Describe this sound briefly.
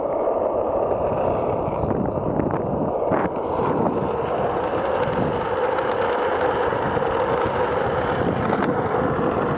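Skateboard wheels rolling steadily over rough asphalt, a continuous gritty rumble.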